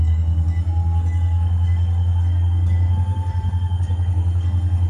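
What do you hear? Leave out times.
Two EMD SD40-2W diesel locomotives running, their engines' deep rumble growing steadily louder, with a high whine that slowly rises in pitch.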